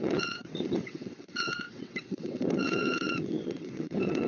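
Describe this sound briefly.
Wind gusting over an outdoor nest-cam microphone, with many short, high bird chirps and peeps scattered throughout.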